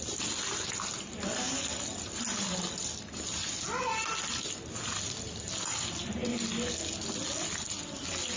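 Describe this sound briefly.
Wet squelching of a bare hand kneading raw chicken pieces in a thick curd-and-masala marinade in a steel bowl, in uneven, irregular strokes.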